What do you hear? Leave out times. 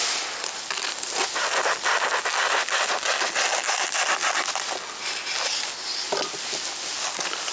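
A knife cutting through a crisp toasted sandwich made in a sandwich iron, on a wooden board: dense crunching and crackling of the toasted crust.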